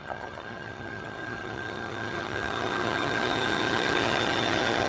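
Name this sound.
diesel locomotive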